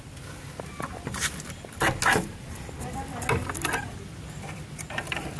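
Wooden chicken-coop door and its metal latch being handled: a short cluster of clatters about one and a half seconds in, then one sharp knock, the loudest, a little over a second later.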